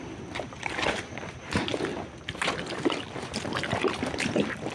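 Footsteps of a person walking through wet mud and shallow water: irregular squelching, sloshing steps.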